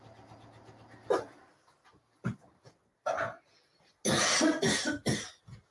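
Sewing machine stitching with a steady hum that stops about a second in, followed by a person coughing several times, the loudest coughs about four seconds in.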